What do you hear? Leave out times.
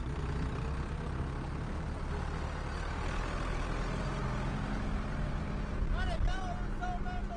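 A farm tractor's diesel engine running steadily.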